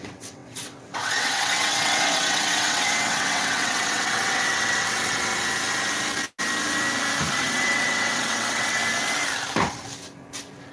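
Corded electric knife running as it cuts through foam seat padding: a steady whir with a thin high whine. It starts about a second in, breaks for an instant near the middle, and stops a couple of seconds before the end.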